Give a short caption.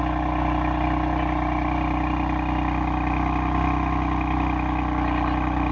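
BMW M4 GTS's twin-turbo inline-six idling steadily at the exhaust.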